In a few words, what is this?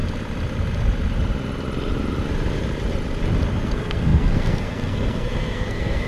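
wind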